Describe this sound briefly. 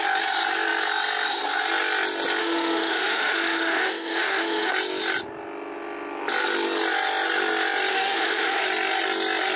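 Flat-lap lapidary machine running with a steady motor hum, a stone cabochon pressed against its wet, spinning red wheel at the early polishing stage, giving a grinding noise over the hum.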